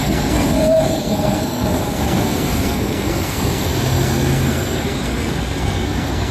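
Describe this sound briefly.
Končar TMK 2200 low-floor tram passing at street level: a steady rumble of wheels on rail.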